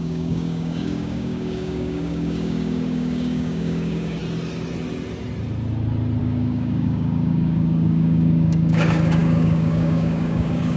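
A car engine running at low speed, heard from inside the car as a steady hum that grows louder about five and a half seconds in. About eight and a half seconds in, a wider hiss suddenly comes in and stays.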